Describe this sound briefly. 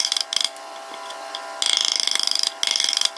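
Chisel and mallet chopping waste out of a corner well in a solid walnut cutting board: several short bursts of fast, dense clicking with quiet gaps between them.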